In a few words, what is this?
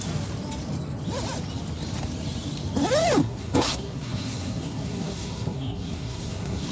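zipper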